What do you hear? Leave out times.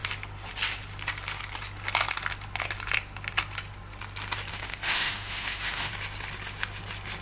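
Foil sachet of kheer mix crinkling again and again as it is held and shaken to pour the powder into a pot of hot milk, over a steady low hum.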